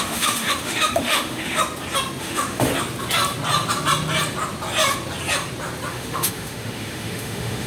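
Chickens clucking continuously in a rapid string of short calls. About two and a half seconds in there is one sharp knock, like a cleaver striking the wooden chopping block.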